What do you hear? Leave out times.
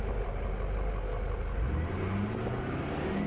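Ford F-250 pickup's engine revving up and falling back several times as the truck crawls over a rutted off-road trail.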